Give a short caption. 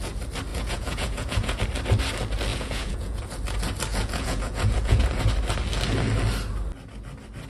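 Serrated bread knife sawing back and forth through a loaf of brown bread on a wooden cutting board.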